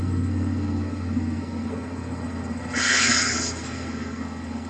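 Steady low hum of room noise, with one short breathy exhale about two and a half seconds in.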